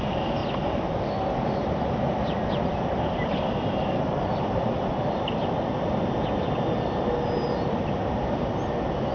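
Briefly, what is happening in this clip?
Steady outdoor rushing noise.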